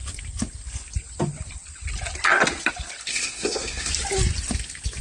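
A large knife cutting and splitting moist plant pieces: an irregular series of cuts and cracks, the sharpest about two and a half seconds in.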